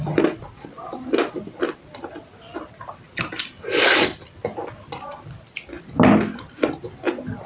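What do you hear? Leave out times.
A person chewing and eating chicken and noodles close to the microphone: irregular wet mouth clicks and chewing.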